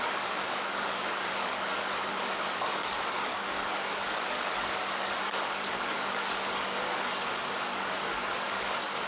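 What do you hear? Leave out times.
Tarot cards being handled off-camera: a handful of light clicks and taps scattered over a steady faint hiss.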